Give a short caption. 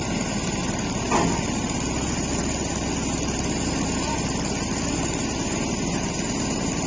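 Iseki HC 80P tracked combine harvester's engine running steadily as the machine is manoeuvred.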